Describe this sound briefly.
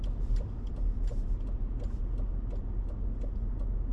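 Car driving on a wet road, heard from inside the cabin: a steady low rumble of tyres and engine, with scattered small clicks and rattles.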